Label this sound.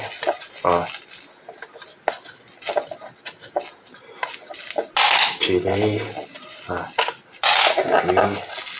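voice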